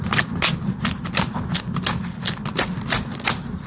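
Knife blade chopping and slicing into a fresh bamboo shoot to strip off its sheaths: a quick, irregular run of sharp cuts, about three or four a second.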